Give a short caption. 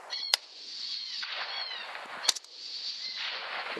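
Coyote yelping and howling.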